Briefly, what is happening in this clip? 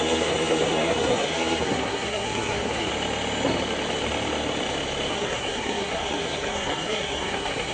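Portable band sawmill's engine running steadily.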